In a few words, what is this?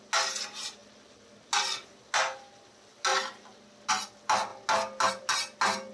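spatula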